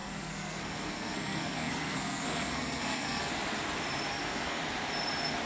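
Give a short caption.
A freight train's wagons rolling past close by, with wheels rumbling and squealing.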